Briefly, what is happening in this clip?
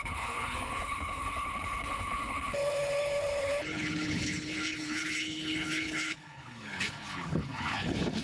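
Mazda RX-7 drift car's engine revving hard, rising and falling again and again through slides, over tyre squeal. The sound cuts abruptly several times from one stretch of driving to the next.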